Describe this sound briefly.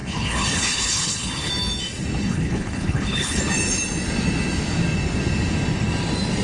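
Freight train of gondolas and tank cars rolling past at close range: a steady rumble of wheels on rail, with high squealing tones from the wheels above it.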